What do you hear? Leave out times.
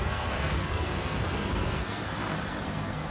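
SAS Airbus A321 jet engines at takeoff power, a loud roar that fades as the airliner rolls away down the runway. After a sudden cut, the steadier, quieter jet noise of a Boeing 737-400 moving along the runway close by, with a high whine over it.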